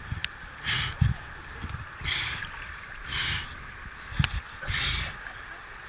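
A swimmer's heavy, gasping breaths close to the microphone, one about every second and a half, while he clings beside a whitewater raft after being held underwater. Water sloshes and rumbles under the breaths.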